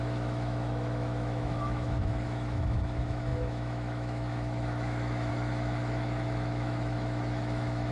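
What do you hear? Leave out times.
Hot air rework station blowing steadily, an even hum with a hiss, as its nozzle heats a chip on a laptop motherboard.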